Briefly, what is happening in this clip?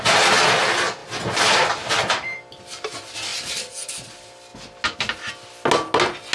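Hands working dough and kitchen things on a countertop.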